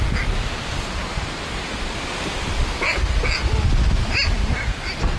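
Low rumbling of clothing rubbing against a body-worn camera while walking, with a few short high chirps in the second half and a single sharp click near the end.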